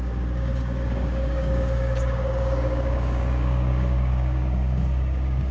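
Front loader's diesel engine running steadily under load as its bucket pushes wet snow, with a whine that swells and fades around the middle.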